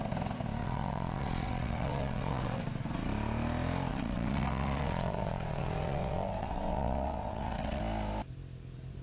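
Off-road trials motorcycle engine running hard as the bike climbs a section, its pitch rising and falling again and again as the rider works the throttle. About eight seconds in, the sound cuts abruptly to a quieter, steadier engine note.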